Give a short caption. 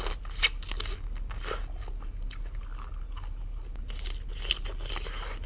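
A person chewing and biting crunchy food.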